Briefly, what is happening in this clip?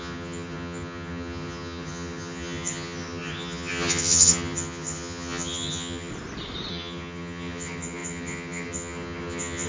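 Small woodland songbirds chirping and calling.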